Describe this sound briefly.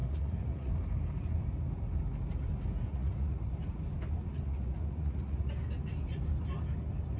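Inside a passenger train running at speed: a steady low rumble of wheels on rails, with scattered light clicks and ticks.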